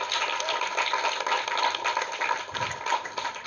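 Audience applauding, a dense patter of claps well below the level of the speech, dying away near the end.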